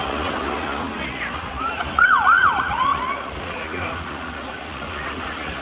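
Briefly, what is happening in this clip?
Wind on the microphone over a low steady engine drone.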